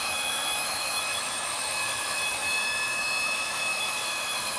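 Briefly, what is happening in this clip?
Treadmill motor whining steadily under the moving belt.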